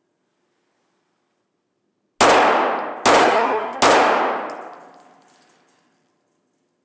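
Three pistol shots from an M&P Shield compact carry pistol, a little under a second apart, starting nearly two and a half seconds in; each shot rings out with a long echo off the walls of an indoor range.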